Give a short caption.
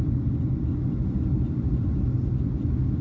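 Steady low rumble of engine and airflow noise inside the cabin of a Boeing 767-300 climbing out after takeoff.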